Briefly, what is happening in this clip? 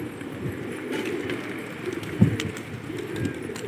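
Domestic gola pigeons cooing: a continuous low, warbling coo chorus with a few louder swells.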